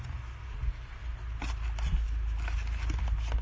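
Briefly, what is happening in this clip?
Cardboard box being handled and its top flap opened: scattered scrapes and clicks.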